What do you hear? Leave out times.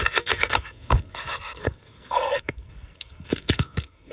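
A run of sharp knife chops, taps and scrapes on a wooden cutting board, some in quick rhythmic series.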